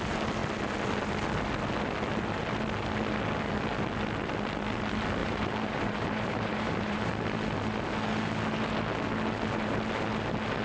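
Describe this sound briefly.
Drone propellers humming steadily, with wind noise over the microphone; the pitch of the hum shifts slightly a few times.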